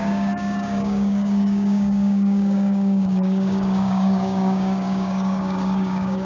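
Dodge Ram 3500's turbocharged Cummins inline-six diesel at full throttle, hauling a weight-transfer sled: a loud, steady engine note held at high revs under heavy load, with a high turbo whistle over it. The engine's pitch drops a little about halfway through.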